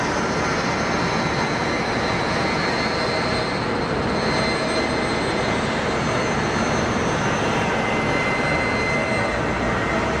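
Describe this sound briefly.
Forrest Model 236 vertical-blade, traveling-table bandsaw running, its half-inch, 3-teeth-per-inch blade cutting through a plywood cylindrical shell. The noise is loud and steady, with a few faint high tones held over it.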